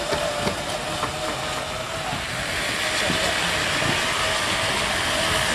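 Steady hum of a distant machine, with a hiss that swells from about halfway.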